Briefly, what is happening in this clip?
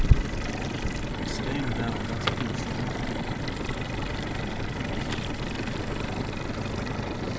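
Outboard motor running at idle, a steady hum at the boat's stern.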